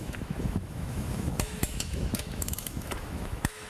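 Wrench tightening the oil pump bolts to torque: sharp metallic ratchet clicks, a quick run of them past the middle and a louder single click near the end, over a low handling rumble.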